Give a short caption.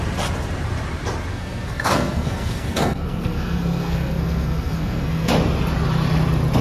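Scattered sharp knocks and clanks of steel-plate wardrobe panels and shelves being handled and fitted into the wardrobe frame, over a steady rumble of street traffic.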